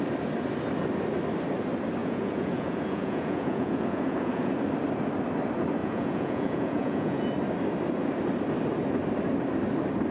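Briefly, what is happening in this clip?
Norfolk Southern mixed freight train's cars rolling fast past a grade crossing.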